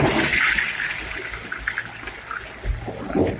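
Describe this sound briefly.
Cut potato chips deep-frying in hot oil in a karahi.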